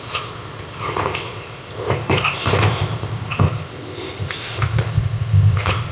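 Scattered light clicks and knocks of hands handling crimp connectors, wire leads and a circuit board on a workbench, with a faint low hum in the second half.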